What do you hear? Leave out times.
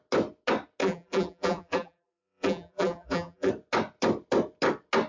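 Small hammer tapping metal on metal, driving a roller pin up into a Chevy S10 door hinge.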